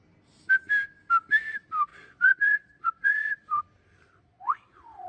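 A person whistling a quick run of about eight short notes, then one rising whistle and a slower falling one.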